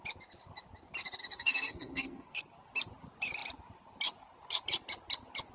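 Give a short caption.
Squirrels calling.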